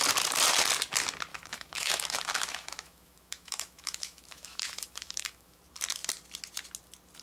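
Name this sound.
plastic wrapper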